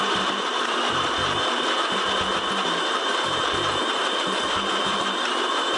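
Electric countertop blender running steadily, grinding fried onion and sour yogurt into a paste.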